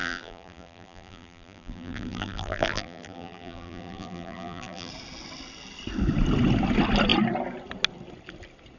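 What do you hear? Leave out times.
A scuba diver breathing through a regulator.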